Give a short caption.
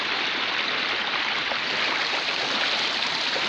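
Río Duda in flood.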